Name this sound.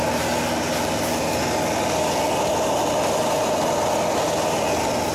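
propeller plane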